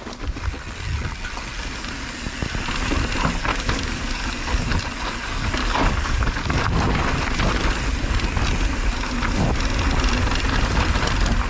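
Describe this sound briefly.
Mountain bike rolling fast down a dry, rocky dirt trail: heavy wind rush on the microphone with tyres crunching over loose dirt and stones and frequent knocks and rattles from the bike over bumps.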